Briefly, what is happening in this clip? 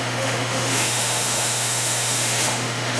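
Powered-up Mori Seiki MH-50 CNC horizontal machining center running, a steady hum and hiss.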